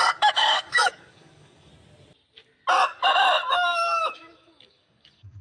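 Aseel roosters crowing twice: a short, broken crow right at the start, then a longer crow about two and a half seconds in that ends in a drawn-out falling note. Shortly before the end a steady low hum with rapid ticking comes in.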